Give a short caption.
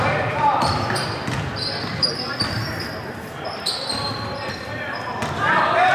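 Basketball dribbled and bouncing on a hardwood gym floor, with the overlapping shouts and chatter of players and spectators echoing in a large gym.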